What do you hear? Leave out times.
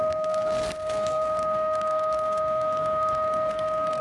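Emergency mass-warning siren at a dam, sounding one loud, steady tone with no rise or fall: a flood alert for rising river water.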